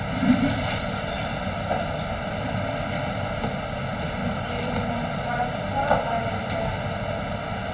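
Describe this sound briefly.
Steady background hiss and hum of a computer microphone in a pause between a teacher's words, with a few faint, brief voice sounds.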